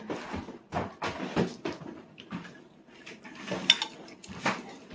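Light clicks and knocks of dishes and cutlery on a meal table, scattered through, the sharpest a short clink about three and a half seconds in.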